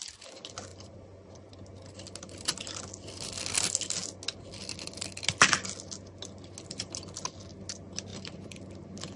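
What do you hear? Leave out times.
A knife blade scraping and cutting into bars of dry soap, a run of short, crisp, crumbly strokes as flakes and small cubes break away.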